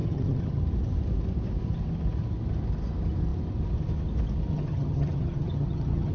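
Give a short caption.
Cabin noise of an Airbus A319 landing: engine and airflow noise with a few faint engine tones slowly falling in pitch.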